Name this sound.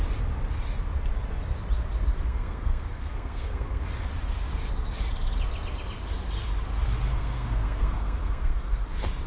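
spray can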